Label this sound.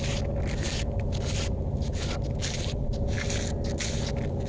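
footsteps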